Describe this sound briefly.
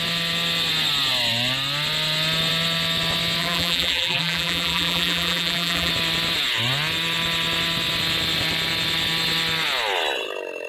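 Stihl chainsaw running at full throttle while ripping a log lengthwise into a plank. Its engine note dips and recovers again and again as the chain bogs under load in the cut.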